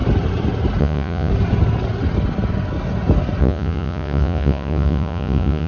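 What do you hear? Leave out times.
A Yamaha golf cart riding along a gravel cart path.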